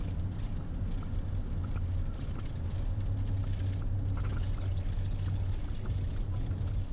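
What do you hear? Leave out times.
Engine and road noise of a moving vehicle heard inside its cabin: a steady low drone with tyre and wind noise over it.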